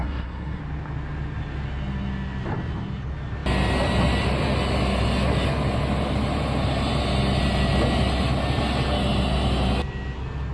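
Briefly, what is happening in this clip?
Diesel engine of an XCMG XE210i crawler excavator running steadily under load, a low even drone with mechanical clatter on top.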